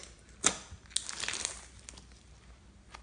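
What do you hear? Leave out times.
Pink glitter slime, clear slime with makeup mixed in, being kneaded, squeezed and stretched by hand: irregular runs of sticky squishing and popping as trapped air escapes, broken by a few quieter pauses.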